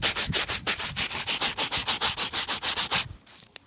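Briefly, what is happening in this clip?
A hand-held shoe brush stroked fast back and forth over a leather boot, buffing the polish to a shine. The brushing comes in three long bouts of quick strokes, with two short pauses.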